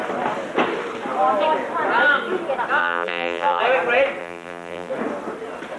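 Indistinct voices of boxing spectators calling out, with a single sharp knock about half a second in.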